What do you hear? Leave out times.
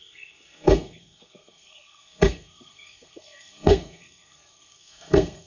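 Wooden pestle of a foot-treadled lever pounder dropping into a sunken mortar, pounding fodder.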